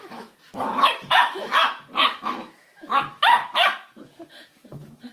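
Puppy barking in a rapid series of short, high yaps, about ten in the first four seconds, growing fainter and more scattered near the end.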